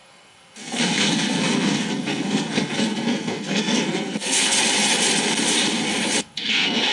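Rumbling and rattling of the 2001 Nisqually earthquake shaking a building and its contents. It starts suddenly about half a second in and drops out for a moment near the end.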